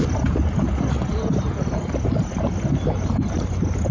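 Mud pot bubbling: thick grey mud plopping in many soft, irregular pops over a low steady rumble.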